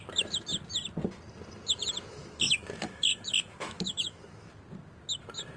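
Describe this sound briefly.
Young chicks peeping.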